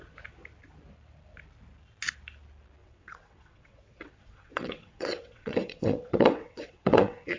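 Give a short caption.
Close-up crunching and chewing of hard baked clay pieces.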